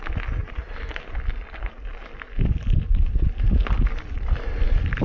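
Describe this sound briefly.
Mountain bike moving over a rough dirt trail.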